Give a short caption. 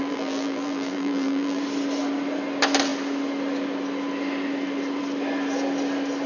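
A steady machine hum.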